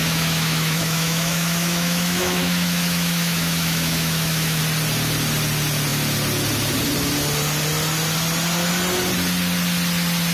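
Honda CBR1000RR inline-four with an Arrow full-system exhaust running under load on a dynamometer, holding a fairly steady engine speed that sags slightly about midway and climbs back near the end. A steady rushing hiss runs underneath.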